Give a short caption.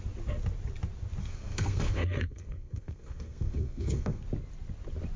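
A kayak and the gear in it being moved about: scattered knocks and clicks over a steady low rumble.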